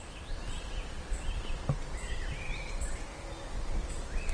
Lyng Rd, Sparham, Norwich, UK - Birds at Lyng by Ali Houiellebecq
Walking through woodland at the height of Spring and during the Covid-19 Lockdown in Norfolk in the UK. Recording made by sound artist Ali Houiellebecq.
England, United Kingdom, 10 June 2020